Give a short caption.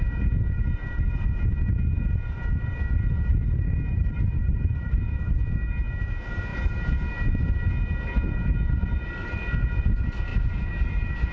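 Freight train cars rolling slowly through a railroad grade crossing, a steady low rumble of wheels on rail. Over it runs a steady high-pitched ringing tone.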